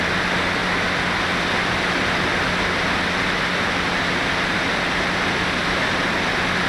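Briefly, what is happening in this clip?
Steady rushing of airflow over the onboard camera of an FPV RC glider in flight, with a steady low hum beneath it.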